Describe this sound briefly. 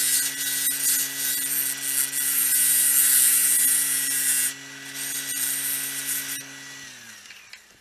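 A round cutter shears a spinning cedar blank on a Grizzly wood lathe running at about 2,000 rpm, giving a steady hiss of cutting over the motor's hum.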